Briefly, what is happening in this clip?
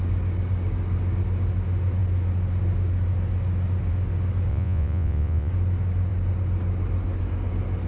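Tractor engine pulling a grain cart, running at a steady low drone, heard from inside the cab.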